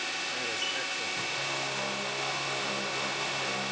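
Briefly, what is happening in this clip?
CNC machining center's spindle running steadily with a high whine, turning an abrasive deburring brush against a machined part.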